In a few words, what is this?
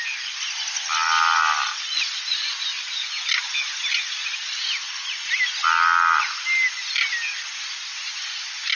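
tinamou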